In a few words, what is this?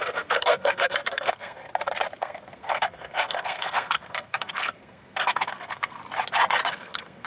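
hand tool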